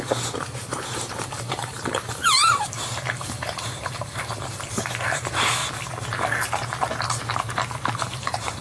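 Boxer mother licking her newborn puppy, with many small wet clicks over a steady low hum. About two seconds in, a brief, high-pitched, wavering squeal: the newborn puppy's cry.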